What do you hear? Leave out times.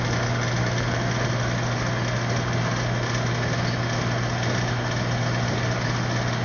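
Aquarium pump humming steadily: a low, even drone under a constant hiss.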